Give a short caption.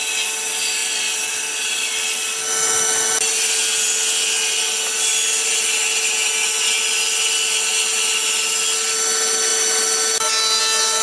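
Hitachi table saw running with a steady hum while its blade rips a pine board fed along the fence.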